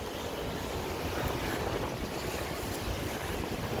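Steady rumbling of inline skate wheels rolling over a brick-paved path.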